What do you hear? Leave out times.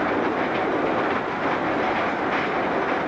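Cab noise of North British-built Victorian Railways R class 4-6-4 steam locomotive R 707 running under way: a steady, loud din of the locomotive working and the train rolling on the track, heard inside the cab, with faint scattered clicks.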